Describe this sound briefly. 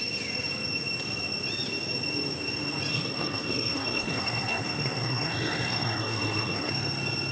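A steady, high-pitched drone of cicadas.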